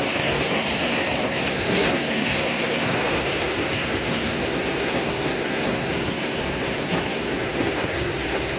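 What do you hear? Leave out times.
Mountain stream rushing over rocks.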